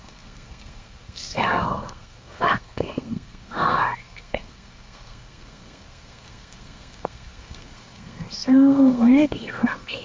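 A woman's breathy whispers and exhalations close to the microphone, a few short ones in the first half, then a short voiced sound near the end.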